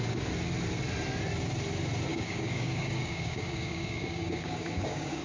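Motorcycle engine running at idle, a steady low hum that eases slightly about halfway through.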